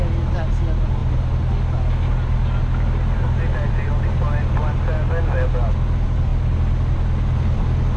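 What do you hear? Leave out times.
Cessna 172's piston engine running at idle, heard inside the cockpit as a loud steady low hum.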